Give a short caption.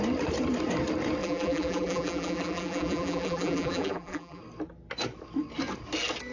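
Electric sewing machine running steadily, sewing long basting stitches through a towel and fabric.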